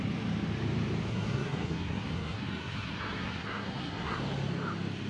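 Steady low machine hum with a hiss over it, like a motor or engine running. In the second half, faint short chirps repeat about twice a second.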